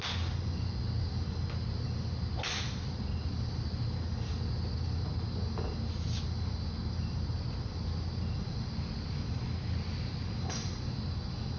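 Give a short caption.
Golf iron striking balls off a driving-range mat, heard as sharp single clicks.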